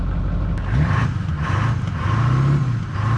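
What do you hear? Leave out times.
Duramax diesel pickup truck driving, a steady engine and road drone.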